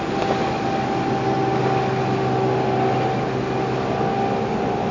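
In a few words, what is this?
ship engine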